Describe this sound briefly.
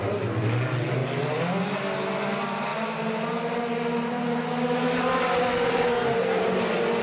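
A pack of four-cylinder mini-stock race cars racing, their engines revving up and backing off in long rising and falling sweeps as they go around the oval.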